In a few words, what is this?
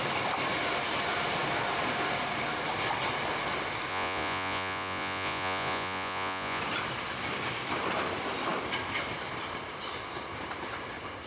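train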